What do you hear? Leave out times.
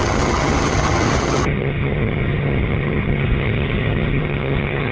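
Steady road noise from inside a vehicle at motorway speed, tyre and wind noise with a low engine hum picked up by the dashcam microphone.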